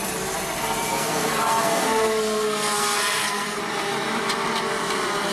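Two-stroke racing kart engine running, its pitch sliding up and down as the kart speeds up and slows.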